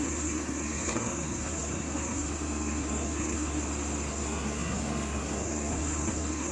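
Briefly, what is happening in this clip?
Caterpillar hydraulic excavator's diesel engine running steadily as the machine digs and swings, its pitch shifting now and then, with a high steady hiss and a few faint knocks.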